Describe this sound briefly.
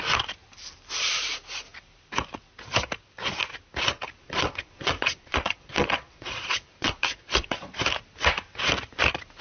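Kinetic sand being cut with a flat plastic blade: a few longer scraping strokes through the sand first.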